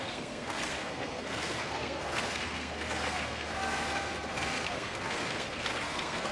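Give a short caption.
Ballpark crowd at a baseball game: a steady hum of crowd chatter with scattered shouts and clapping.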